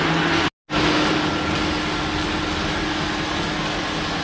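Bicycle tyres spinning on Elite Arion Mag parabolic roller drums with a steady whir and hum as the rider pedals. The sound cuts out for a moment about three quarters of a second in, then resumes steadily at a slightly different pitch.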